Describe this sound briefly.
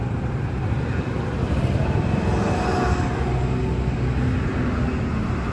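Road traffic.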